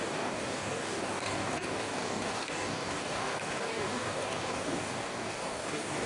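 LEGO Great Ball Contraption modules running amid the background chatter of a busy hall: a steady noisy din with a few sharp clicks from balls and moving parts.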